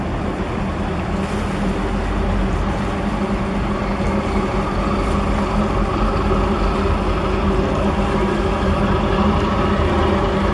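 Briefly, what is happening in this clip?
Diesel engines of a large container ship and its escorting harbour tug passing close by.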